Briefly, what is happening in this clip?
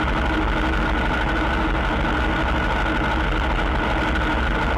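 Aprilia Tuono motorcycle engine idling steadily with the bike standing still.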